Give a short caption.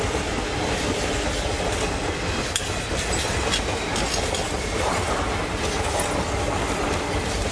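Coaches of an Indian express passenger train passing close at speed: a continuous rumble of wheels on rail with rhythmic clatter over the rail joints.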